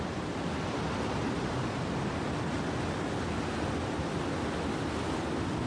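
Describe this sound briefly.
Steady wash of ocean surf, rising and falling slightly in level.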